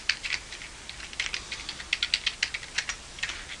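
Typing on a computer keyboard: a quick, irregular run of keystroke clicks, fairly quiet.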